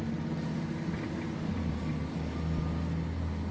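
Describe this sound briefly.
Cummins ISC six-cylinder diesel of a NovaBus RTS transit bus heard from on board, running at a steady pitch.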